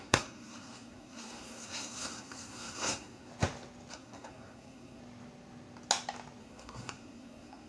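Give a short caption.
Plastic cassette tape cases clacking as they are handled and set down on a counter: about a dozen sharp clicks and knocks at uneven intervals.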